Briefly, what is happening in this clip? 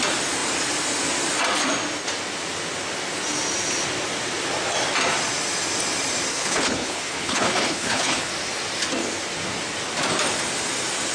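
Factory floor noise on a motorcycle production line.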